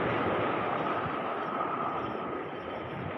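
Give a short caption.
Surf washing over shoreline rocks.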